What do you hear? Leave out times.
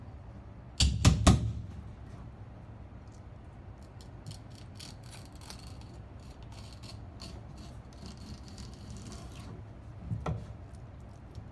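Knife work on a conger eel on a wooden cutting board as it is opened.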